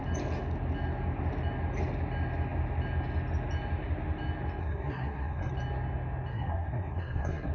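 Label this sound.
train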